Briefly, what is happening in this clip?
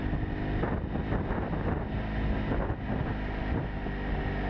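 BMW F800GS Adventure's parallel-twin engine running under way, its note shifting a few times, with wind noise on the microphone.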